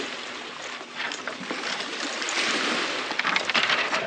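Twigs and branches rustling and scraping against a kayak and its gear as it pushes into brush, with many small clicks and crackles that grow busier in the second half.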